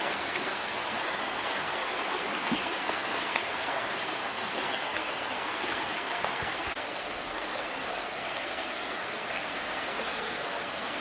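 Shallow river flowing over rocky riffles: a steady rush of water, shifting slightly in tone about seven seconds in.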